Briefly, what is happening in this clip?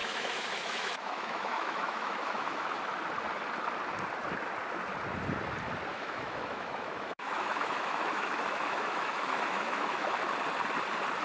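Steady rush of a small hillside stream tumbling over a little cascade.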